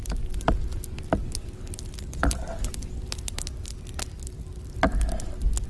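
Wood fire crackling in a fire pit, a dense scatter of fine pops and snaps over a low rumble, with four louder knocks spread through.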